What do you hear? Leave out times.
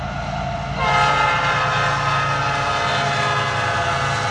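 Diesel freight locomotives rumbling low as the train approaches.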